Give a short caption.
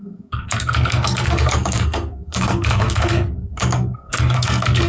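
Typing on a computer keyboard.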